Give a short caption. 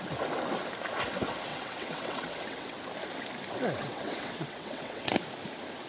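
River water running over a shallow rocky bed.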